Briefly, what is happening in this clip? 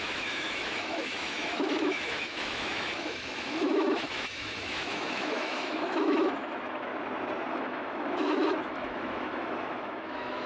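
Metal lathe spinning a meat grinder body while the tool cuts its new threaded sleeve.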